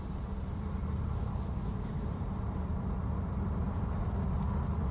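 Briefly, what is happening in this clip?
Tesla Model S Plaid at track speed heard from inside the cabin: a steady rush of road, tyre and wind noise with a faint steady whine.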